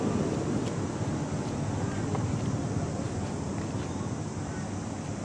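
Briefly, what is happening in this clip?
Steady rushing noise of wind on the microphone.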